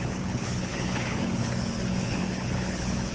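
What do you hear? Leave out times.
Automatic girth welding machine running a horizontal submerged-arc root pass: a steady low electrical hum with a constant hiss over it.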